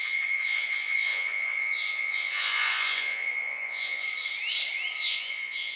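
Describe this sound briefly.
Tropical forest insects: a steady high-pitched drone with a pulsing call repeating evenly over it, and a few short bird calls on top, one a whistled note late on.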